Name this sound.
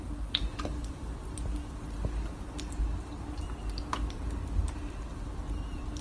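frying food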